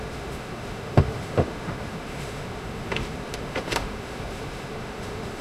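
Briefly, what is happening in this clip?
Kitchen handling sounds.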